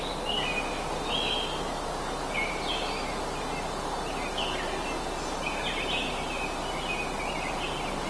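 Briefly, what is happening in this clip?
Birds calling and singing, many short chirps scattered throughout, over a steady background hiss of outdoor noise.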